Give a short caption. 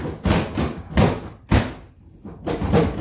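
Hard plastic Ryobi LINK tool box being pushed and knocked down onto the box beneath it.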